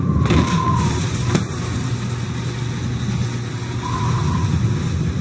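Steady low rumble of city traffic ambience, with one sharp click about one and a half seconds in and a faint tone that rises and falls about four seconds in.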